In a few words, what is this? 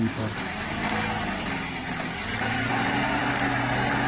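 vehicle engine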